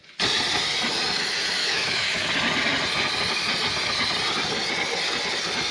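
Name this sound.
spray can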